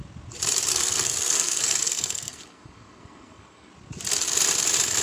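Sewing machine running as it stitches through cotton fabric, in two runs of about two seconds each with a short pause between them.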